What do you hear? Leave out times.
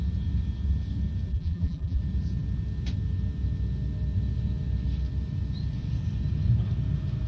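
Passenger train running at speed, heard from inside the carriage: a steady low rumble with a faint steady tone above it and a couple of light clicks.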